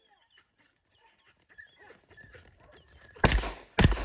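Two shotgun shots, the first about three and a half seconds in and the second right at the end, each a loud crack with a short ringing tail. Before them, faint scattered animal calls.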